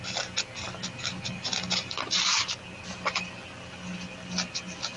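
A felting needle stabbing wool roving down into a foam pad: faint, short pokes, several a second at an uneven pace, with a brief louder rustle about two and a half seconds in.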